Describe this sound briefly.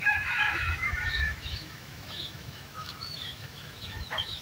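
Chickens clucking amid scattered short, high bird chirps.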